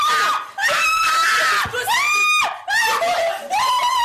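A woman screaming in a string of long, high cries, about four in all, several dropping in pitch as they end.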